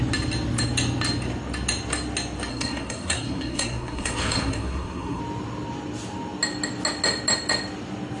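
Metal spoon clinking against a drinking glass while stirring sugar into milk, with a quick run of louder clinks about seven seconds in.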